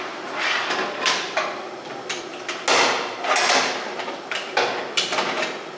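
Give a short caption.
A computer keyboard and a cable being handled and shifted about on top of a sheet-metal case: irregular knocks, clacks and rattles.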